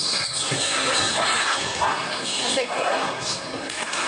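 Live basketball play on a hardwood court in a large gym: the ball bouncing and sneakers squeaking in short rising-and-falling chirps, with players' voices shouting.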